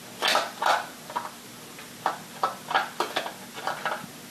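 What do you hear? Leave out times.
Light clinks and knocks of plastic and steel kitchen cups being handled and set down by a toddler.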